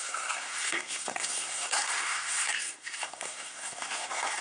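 Paper being folded along perforated lines and creased flat by hand against a tabletop: continuous rustling and rubbing, with a few sharp crackles as the folds give.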